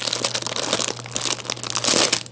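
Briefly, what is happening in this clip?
Clear plastic packaging crinkling and rustling, continuous and crackly, as a new set of doggie diapers is handled and taken out of its bag.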